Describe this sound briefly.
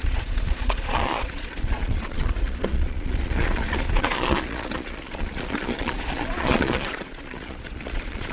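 Mountain bike riding down a rocky dirt trail: tyres crunching over gravel and stones and the bike rattling over bumps, with heavy wind rumble on the action-camera microphone.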